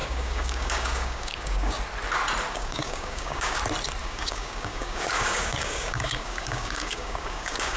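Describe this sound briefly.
Close-up eating sounds of a man chewing and slurping instant ramen noodles, with repeated small clicks as a metal fork touches a plastic food container.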